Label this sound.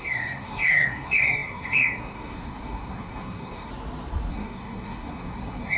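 thrush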